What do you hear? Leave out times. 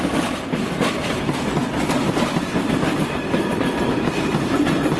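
Belgian SNCB passenger coaches rolling past on curved track, their wheels clattering with rapid clicks over the rail joints and points.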